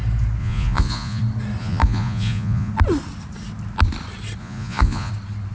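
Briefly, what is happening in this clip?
Sledgehammer striking the top of a wooden stake, driving it into the ground.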